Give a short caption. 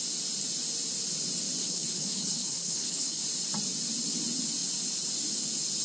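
Steady high-pitched hiss throughout.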